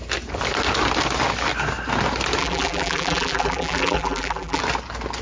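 Packaging being handled and unwrapped, a continuous irregular crinkling and rustling that eases off slightly near the end.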